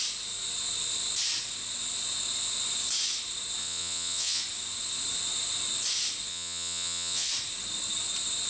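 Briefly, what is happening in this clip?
Errepi Vittoria 1600 automatic roll machine running: a steady high whine over a low hum.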